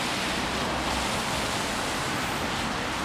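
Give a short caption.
Road traffic.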